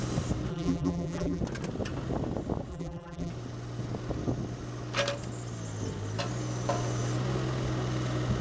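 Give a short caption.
Caterpillar 301.5 mini excavator's diesel engine running as the machine slews and works its boom and bucket.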